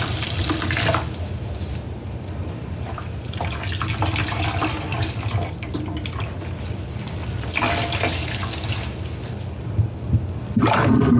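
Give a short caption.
Soapy kitchen sponges squeezed and wrung in a stainless steel sink, squelching and splashing water, with a few sharp knocks.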